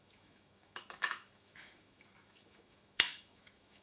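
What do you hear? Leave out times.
Small hard clicks and taps of a 4-channel relay board and its plastic project box being handled and fitted together.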